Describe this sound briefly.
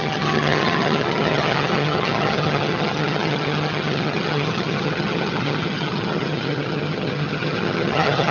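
Twin Allison V-12 piston engines of a Lockheed P-38 Lightning running steadily as the fighter taxis, with a deep drone and propeller wash.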